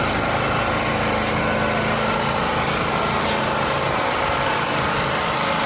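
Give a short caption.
A steady low engine hum, an unchanging drone.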